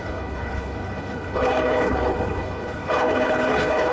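Union Pacific diesel locomotive sounding its air horn as it approaches, over the low rumble of the train: a first blast about one and a half seconds in, then a second, louder blast starting about three seconds in and still sounding at the end.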